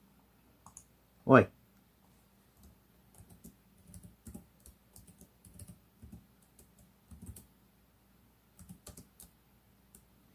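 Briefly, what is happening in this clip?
Typing on a computer keyboard and mouse clicks in irregular short runs.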